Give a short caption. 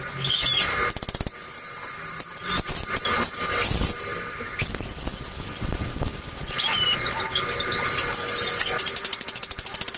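A ratchet clicking rapidly in runs, with a couple of short, high squeaks in between.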